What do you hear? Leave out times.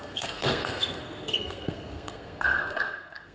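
Table tennis rallies: the ball clicks sharply off the players' bats and the table in quick exchanges, in several bursts separated by short pauses between points.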